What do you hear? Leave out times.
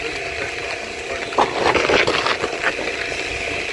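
Fishing reel clicking and ratcheting as the rod is worked.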